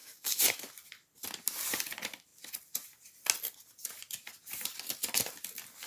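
Brown cardboard parcel box being torn open by hand: a series of short, irregular rips and rustles as its flaps are pulled apart, with crinkling of the plastic sheet it rests on.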